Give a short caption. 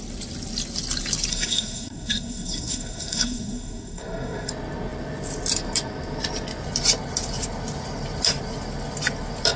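Kitchen cooking sounds from a pot of pork, leeks and onion in cola.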